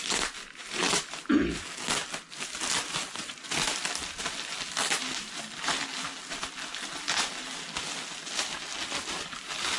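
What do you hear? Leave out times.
Metallic foil gift wrap crinkling and tearing as a large package is unwrapped by hand, with a plastic-wrapped cushion pulled out of it.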